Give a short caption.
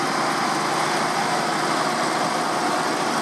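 A procession of large farm tractors driving past one after another, their diesel engines running steadily with tyre noise on a wet road.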